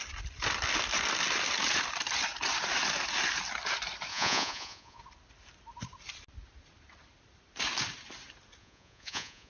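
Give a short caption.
Dry leaves and twigs rustling and crackling under bare feet and hands, in several bursts.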